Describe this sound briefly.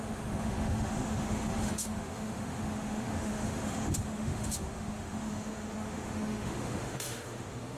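Outdoor city traffic noise, steady throughout.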